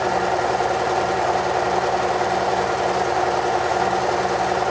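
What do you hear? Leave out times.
Film projector running, a steady mechanical whirr with a faint regular pulse from the film transport.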